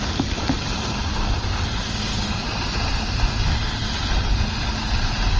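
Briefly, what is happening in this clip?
Wind rumbling on the microphone over a steady hiss of splashing water from the pond's spray fountain.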